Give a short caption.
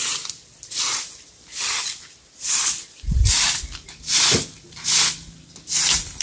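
Short bundled-straw hand broom sweeping dry, dusty dirt ground.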